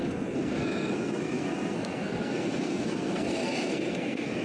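Steady, muffled rushing of wind and rain, heard through a waterproof camera housing.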